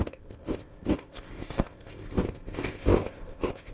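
Shaved ice being chewed close to the microphone: a run of crisp, uneven crunches, about two or three a second.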